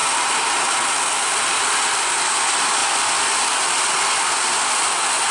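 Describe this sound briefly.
Airbus A320 jet engines at takeoff thrust, a steady, even noise with no rise or fall as the airliner lifts off and climbs away.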